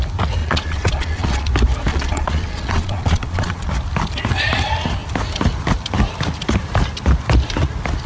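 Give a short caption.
Running footfalls on a packed-dirt forest trail, a quick steady patter of thuds heard from a hand-held phone carried by the runner.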